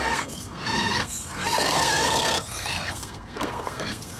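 FTX Ravine RC crawler's electric motor and drivetrain whining in several short throttle bursts as it is stuck in mud, the pitch rising at the start of each burst, with the wheels churning in mud and water. The longest and loudest burst comes about two seconds in.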